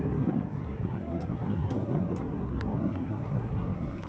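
Radial engine of a Stearman biplane idling as the aircraft taxis, a steady low rumble, mixed with wind rumbling on the microphone.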